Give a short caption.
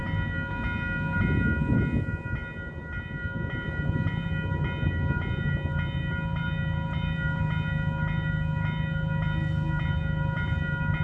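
Level crossing alarm bells ringing steadily while an approaching diesel locomotive's low engine drone builds.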